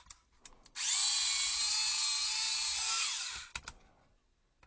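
Small handheld rotary drill spinning up with a high whine about half a second in, running for a couple of seconds as it elongates a hole in a plastic model part, then winding down with falling pitch. A few light clicks follow near the end.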